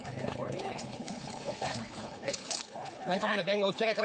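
Men's voices calling out outdoors amid rustling and small knocks, with a low, held pitched sound lasting about a second and a half near the start.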